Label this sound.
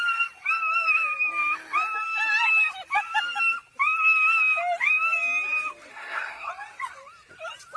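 dog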